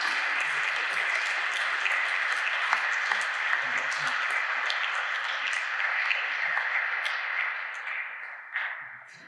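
Audience applause: many hands clapping steadily, dying away near the end.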